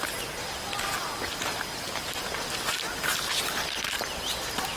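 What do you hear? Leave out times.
Footsteps scuffing and tapping irregularly on bare granite as people walk uphill over rock, under a faint steady high-pitched tone.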